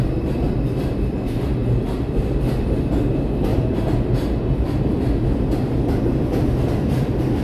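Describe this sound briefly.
New York City Subway 2 train pulling out of an elevated station.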